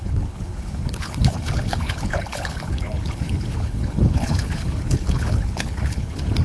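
Wind buffeting the microphone, a gusty low rumble, with scattered faint clicks and scrapes over it.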